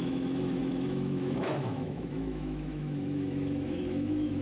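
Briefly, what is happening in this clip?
Kawasaki Ninja 1000's inline-four engine running very loud through an aftermarket exhaust, freshly started.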